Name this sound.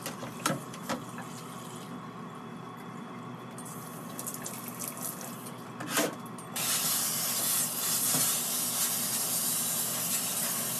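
water tap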